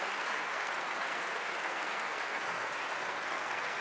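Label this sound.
audience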